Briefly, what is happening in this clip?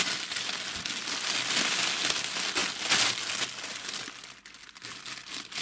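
Thin plastic mailer bag being handled and torn open by hand.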